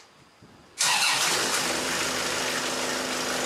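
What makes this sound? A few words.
diesel engine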